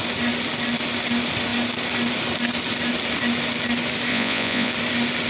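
White button mushrooms quietly and steadily sizzling as they fry and cook down in a pan of butter and meat juices, with a faint steady hum underneath.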